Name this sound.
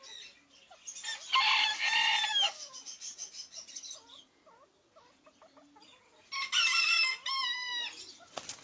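rooster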